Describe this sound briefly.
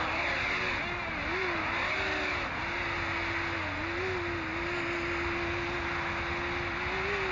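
Quadcopter electric motors and propellers buzzing, their pitch wavering up and down as the throttle changes.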